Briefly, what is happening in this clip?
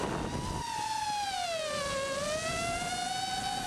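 Small drone's electric motors and propellers, heard from the drone itself, whining steadily.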